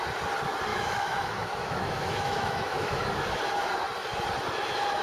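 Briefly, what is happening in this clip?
Long freight train of pocket wagons carrying lorry semi-trailers passing close by: a steady rumble and clatter of wheels on rail, with a thin high ringing tone that comes and goes.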